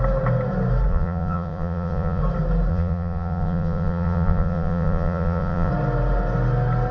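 Diesel engine of an earthmoving machine running steadily under load, heard from inside the cab, with a whine that slides up and down in pitch over the engine's low rumble.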